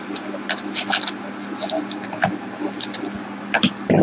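Scattered light clicks and ticks of hands handling cards and card packs on a tabletop, with a dull thump about four seconds in.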